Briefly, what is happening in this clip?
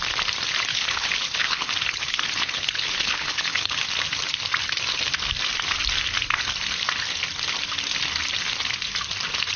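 Water gushing steadily from the trailer's holding-tank drain outlet and splashing onto concrete, as the tank is emptied of the water used to leak-test it.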